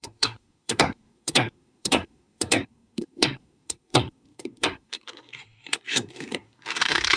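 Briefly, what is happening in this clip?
Small magnetic balls clicking as they snap together and are pressed into slabs, a series of sharp separate clicks.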